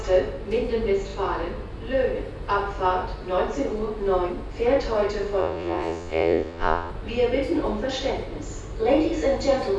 hannover, hbf, gleis 12 ansage - hannover, hbf, gleis 11 ansage
auf den gleisen am frühen abend, eine zugansage
soundmap d:
social ambiences, topographic field recordings
hauptbahnhof, gleis